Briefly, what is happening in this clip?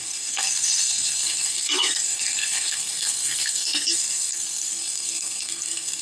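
Sliced onions frying in oil in a metal kadai, a steady sizzle while a metal ladle scrapes and taps the pan in irregular strokes; the onions are almost light brown.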